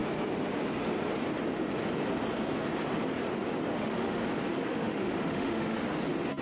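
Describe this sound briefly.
R142A subway train pulling out and accelerating away along the platform, with a constant rumble of motors and wheels.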